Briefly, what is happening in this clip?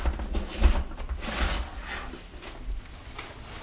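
Rustling and scuffing of a fabric backpack as a small plastic traffic cone is pushed into it.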